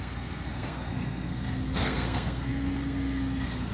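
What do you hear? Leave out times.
Automated side-loader garbage truck running.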